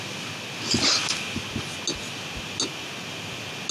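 A handful of faint, irregular clicks and soft knocks over quiet room hiss.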